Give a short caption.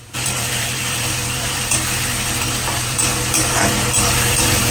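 Chopped onions and tomatoes sizzling in hot oil in a kadai while a metal spatula stirs them, clicking and scraping against the pan at uneven intervals.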